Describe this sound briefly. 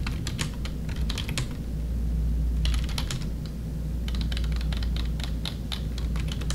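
Computer keyboard typing in short runs of keystrokes with pauses between, as ticker symbols are keyed in to call up stock charts. A low steady hum runs underneath.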